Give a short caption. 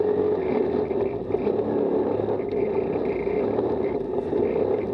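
Off-road buggy driving on a rough dirt track.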